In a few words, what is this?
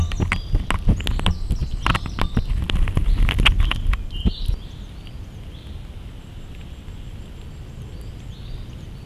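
birds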